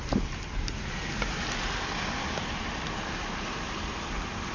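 Steady low roar of a nearby tornado and its winds, with a few faint ticks in the first couple of seconds.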